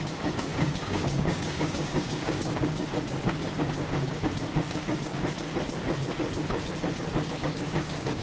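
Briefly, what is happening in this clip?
Steam tank locomotive working hard at the head of a train, heard from an open carriage window behind it: steady exhaust beats and wheels on the rails.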